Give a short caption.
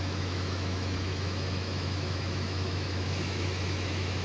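Steady low hum and fan-like noise from a powered-up edgebanding machine whose glue pot is heating toward temperature.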